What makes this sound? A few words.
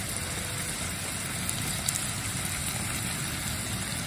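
egg beating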